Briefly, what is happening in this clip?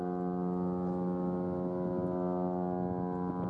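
Cruise ship's horn sounding three long, steady blasts.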